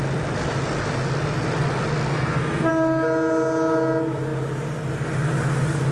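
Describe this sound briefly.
WDP-4B diesel locomotive (EMD two-stroke engine) hauling a passenger express, approaching and passing below with a steady low engine drone.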